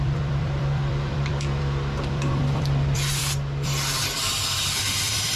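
Compressed-air blow gun hissing into a pole saw's drive shaft tube to blow it out: a short burst, then a steady blast of about two seconds that cuts off suddenly.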